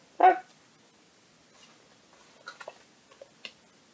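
A single short dog bark about half a second in, the loudest thing here, followed by a few faint rustles and clicks of magazine pages being handled.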